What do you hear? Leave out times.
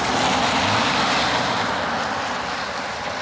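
Car tyres hissing on a wet, slushy road as a car passes and drives away, with a faint engine hum beneath.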